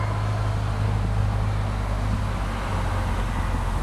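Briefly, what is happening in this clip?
Steady low engine hum of a motor vehicle.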